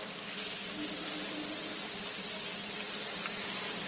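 Beef burger patties sizzling on a flat-top griddle: a steady hiss.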